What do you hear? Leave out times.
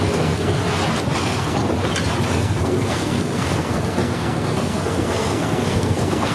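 Snowstorm wind blowing hard across a phone's microphone: a loud, steady rush with a heavy low rumble.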